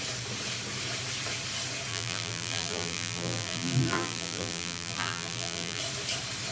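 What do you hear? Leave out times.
Metal spatula stirring and scraping ground onion-tomato masala paste in a steel pan, the paste sizzling in oil over medium heat as it fries down toward the point where the oil starts to separate. Frequent scrapes and clinks.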